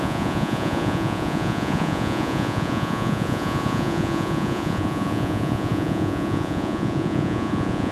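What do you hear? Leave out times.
Case CX75C SR mini excavator's diesel engine running under load while it digs and swings its bucket. Over it, backup alarms beep rapidly.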